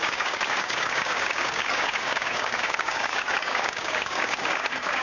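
Audience of schoolchildren and adults applauding, a steady, dense clapping throughout.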